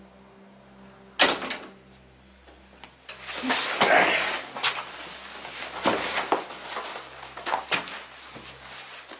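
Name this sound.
scuffle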